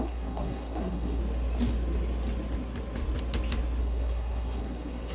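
A steady low hum of room noise, with a faint pulsing about three times a second that dies away in the first second. A few sharp clicks, around two seconds in and again near the end, are typical of a knife blade touching a plastic cutting board while cooked ribs are cut.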